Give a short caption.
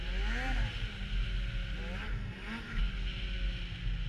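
Polaris SKS 700 snowmobile's two-stroke twin engine revving in rising-and-falling swells.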